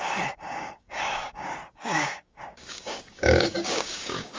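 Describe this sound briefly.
Animal calls.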